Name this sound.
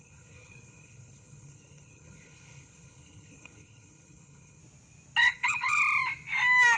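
junglefowl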